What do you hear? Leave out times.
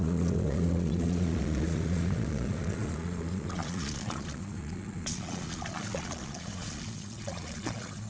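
Shallow water splashing, sloshing and trickling as a woven bamboo fishing basket is dipped and dragged through a flooded rice field and lifted out to drain.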